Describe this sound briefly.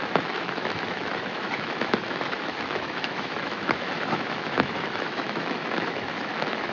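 Steady rain falling, with scattered sharper drops tapping on an umbrella overhead.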